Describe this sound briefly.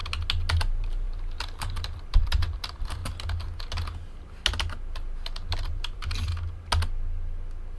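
Typing on a computer keyboard.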